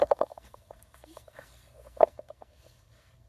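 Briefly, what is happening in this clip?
Phone being picked up and carried, its microphone rubbed and knocked by fingers.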